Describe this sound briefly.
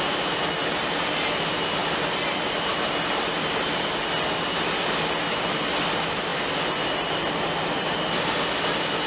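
Running blown film line.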